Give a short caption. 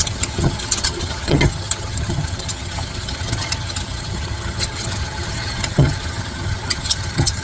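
Egg mixture frying in a nonstick pan with a soft, steady sizzle for a Korean rolled omelette, with scattered light clicks. After about two-thirds, a cluster of sharper taps as a fork and a spatula knock against the pan while turning the rolled omelette.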